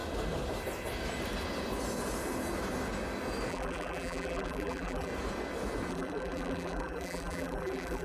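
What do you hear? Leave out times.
Freight train of hopper cars rolling past at a grade crossing, a steady noise of wheels on rail throughout.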